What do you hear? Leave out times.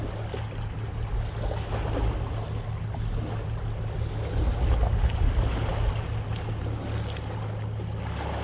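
Steady low drone of a boat's engine under a rush of water and wind.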